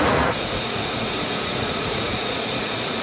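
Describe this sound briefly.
Single-engine F-35C fighter jet noise during carrier landings.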